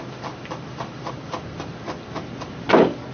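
A grooming brush raking quickly and regularly through a dog's coat, about four strokes a second. The strokes stop with a single sharp knock about three seconds in.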